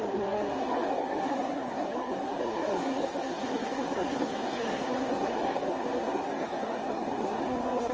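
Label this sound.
train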